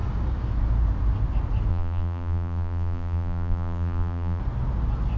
The Car Park Mere, Mere Ln, Scarborough, United Kingdom - The Mere ... daylight breaks ...
The Mere ... daylight breaks ... groups of canada and greylag geese take to the air ... bird calls and wing beats also from ... mute swan ... moorhen ... mallard ... grey heron ... black-headed gull ... blackbird ... magpie ... crow ... mandarin duck ... wren ... redwing ... chaffinch ... dunnock ... wood pigeon ... domesticated goose ... lavaliers clipped to sandwich box ... plenty of noise from the morning commute ...